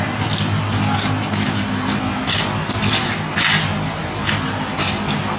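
Irregular sharp clicks and snaps, about a dozen spread unevenly, the loudest about three seconds in, over a faint steady low hum.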